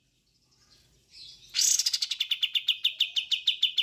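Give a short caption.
Kapas tembak bulbul singing in repeated fast rattling trills.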